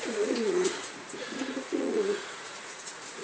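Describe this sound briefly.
Domestic pigeons cooing.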